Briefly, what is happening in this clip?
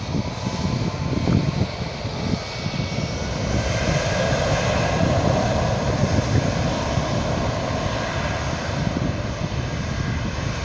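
Bangkok Airways jet airliner's engines at takeoff thrust, a loud roar with a steady high whine.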